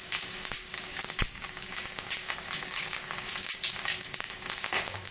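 Whole cumin seeds and dried red chillies sizzling in hot oil and ghee in a metal kadai, with a steady hiss and many small crackling pops, the loudest about one and a half seconds in. This is the tempering, with the spices crackling as they fry.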